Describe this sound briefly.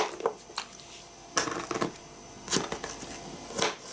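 Small kitchen knife cutting a soft pear into chunks, with irregular sharp taps of the blade on a plastic cutting board.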